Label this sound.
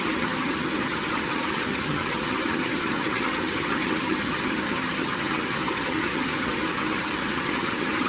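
camp stove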